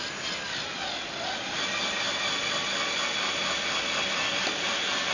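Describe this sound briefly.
Cordless drill driving wood screws into a timber board through a double-ended PH2 bit with a magnetic coil. The motor whines under load in two long runs.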